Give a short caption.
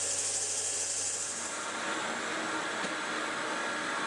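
Cryogenic deflashing machine running through its cycle: a steady hum with a high hiss over it, changing in stages.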